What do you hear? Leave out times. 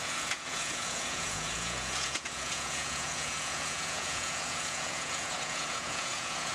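Portable gasoline-powered rail grinder running steadily at high speed on the rail, with a truck engine idling underneath.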